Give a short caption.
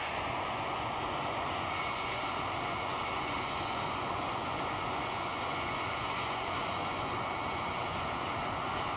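Boeing 767's twin turbofan engines running at high power in a ground engine test: a loud, steady jet noise with high whining tones.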